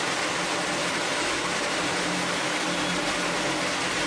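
Steady, even hiss with a faint low hum underneath, a continuous background noise like a running fan.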